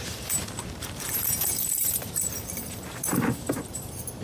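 Metal jingling and clinking of a dog's collar hardware and leash clip as it is handled, loudest between about one and two and a half seconds in, with a dull thump a little after three seconds.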